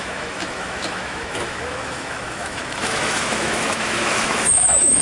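Street traffic noise: cars passing, one swelling louder about three seconds in, with faint voices of passers-by. A sharp click comes right at the start, and a thin high whine comes in near the end.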